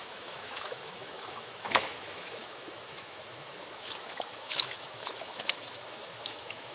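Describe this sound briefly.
Shallow forest stream running over stones in a steady wash, with scattered short knocks and splashes from movement at the water's edge.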